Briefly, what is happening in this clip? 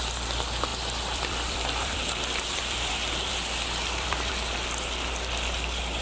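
Andouille sausage chunks sizzling steadily in a hot skillet of olive oil, red pepper jelly and honey.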